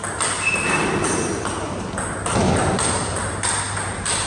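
Table tennis rally: the ball clicks back and forth off the paddles and the table top, about two clicks a second, with a heavier thud nearly two and a half seconds in.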